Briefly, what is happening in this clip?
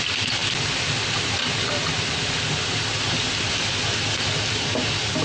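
Sliced onions dropped into hot oil and sizzling in a frying pan, stirred with a wooden spatula, with crackling pops over a steady hiss.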